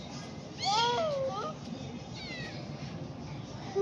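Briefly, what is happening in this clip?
A small kitten mewing several times in thin, high, rising-and-falling calls.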